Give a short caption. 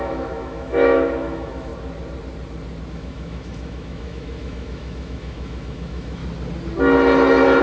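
EMD GP7 locomotive's Leslie S5T air horn blowing repeatedly as the train approaches, including a long-long-short-long crossing signal. Under it.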